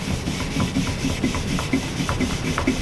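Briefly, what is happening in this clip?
Applicator pad rubbing oil finish onto a walnut board in wiping strokes.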